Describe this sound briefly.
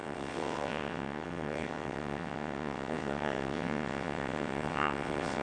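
Busy city-street traffic with a bus close by.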